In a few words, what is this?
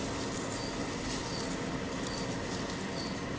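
outdoor ambience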